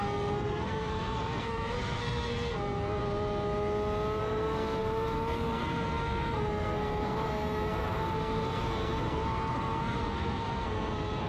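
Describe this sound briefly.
BMW S1000RR inline-four superbike engine at race pace, heard onboard.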